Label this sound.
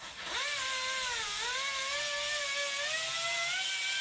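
angle grinder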